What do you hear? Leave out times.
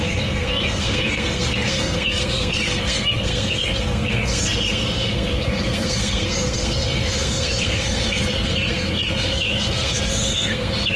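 Mixed wild birds calling, with many short, quick chirps overlapping throughout, over a steady low hum.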